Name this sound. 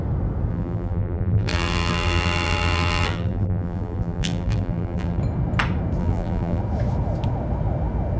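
buzzer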